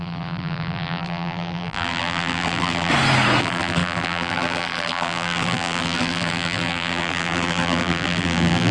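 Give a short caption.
Car engines passing one after another, their pitch rising and falling as the cars slow for the corner and accelerate away.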